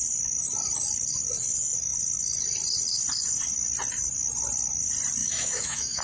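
Night chorus of crickets: a steady, high, continuous trill with pulsed chirps repeating over it, and a faint click near the end.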